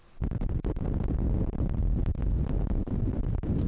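Loud wind rumble buffeting the microphone on a moving motor scooter, starting abruptly about half a second in.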